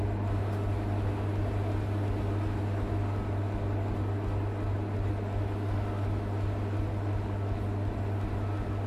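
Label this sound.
electrical hum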